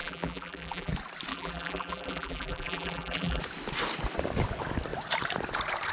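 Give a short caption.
Shallow brook babbling steadily over stones, with small scattered clicks and rustles.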